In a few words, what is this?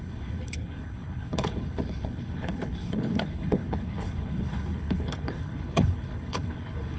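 car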